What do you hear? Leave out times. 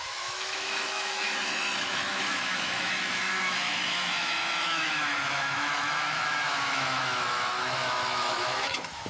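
Corded electric chainsaw running and cutting wood, its motor pitch sagging and recovering under load.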